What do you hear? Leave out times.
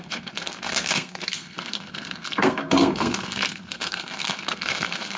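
Plastic packaging around a new raw-water pump impeller being crinkled by hand as it is opened, with irregular crackling throughout.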